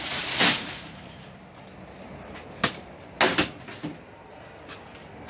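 A handful of short knocks and thumps from household junk being handled and set down, the sharpest about a second in and a pair around three and a half seconds in.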